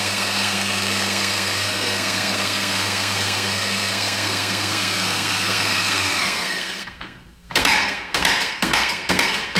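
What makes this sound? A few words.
motorcycle kickstart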